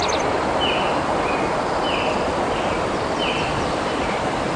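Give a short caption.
Outdoor ambience that starts suddenly a moment in: a steady rushing hiss under birds chirping over and over.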